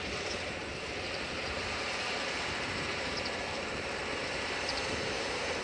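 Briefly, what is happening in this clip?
Fendt Vario tractor's diesel engine running steadily under load as it pulls a tined cultivator through stubble.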